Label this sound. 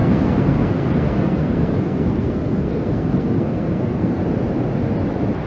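ocean waves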